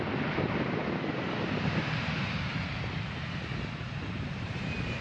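Jet engines of a four-engined Boeing 747 freighter running as it lands and rolls out along the runway: a loud, steady rushing noise with heavy low rumble.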